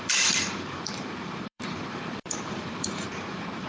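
A few faint, sharp clicks from someone working a computer, over the low steady noise of an open video-call microphone that cuts out briefly twice.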